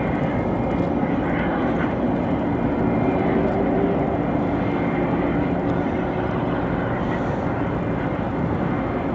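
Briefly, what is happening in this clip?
Airbus A310-300's twin jet engines running at taxi power as the freighter taxis: a steady rushing jet sound with a held low drone and a high whine.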